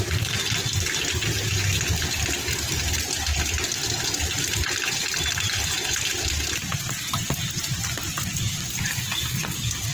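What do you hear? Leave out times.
Muddy water flowing fast along a narrow concrete drain.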